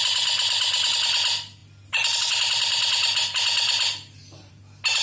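Caged kingfisher (tengkek buto) giving its long, fast rattling call, about eight sharp notes a second, in three runs broken by two short pauses.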